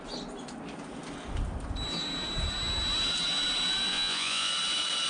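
Cordless drill boring a pilot hole into a vinyl railing rail bracket. The motor's whine starts about one and a half seconds in and rises in pitch near the end.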